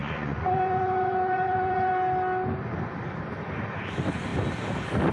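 Electric locomotive's horn sounding one steady note for about two seconds, a little under a second in. Underneath it, the moving train's rolling and wind noise runs on.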